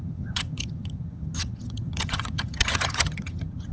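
Crinkly plastic wrapping of a LOL Surprise toy ball being peeled and torn by hand: a string of crackles and rips, thickest in the middle of the stretch.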